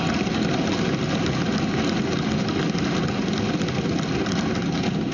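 Legislators thumping their desks in approval, a dense, continuous din of many rapid knocks mixed with voices, stopping just before the end.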